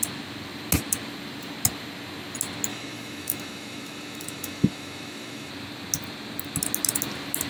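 Typing on a computer keyboard: irregular key clicks in short runs with pauses, one louder click about half a second in, and a quicker run of keystrokes near the end.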